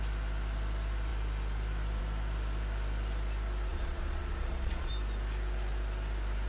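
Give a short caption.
Massey Ferguson 590 tractor's four-cylinder Perkins diesel running steadily while driving, heard from inside the cab, with a few light rattles.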